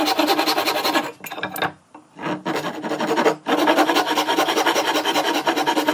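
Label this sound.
woodworking tool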